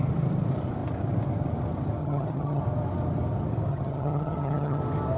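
Freight train running past with a steady low rumble. A faint steady tone comes in near the end.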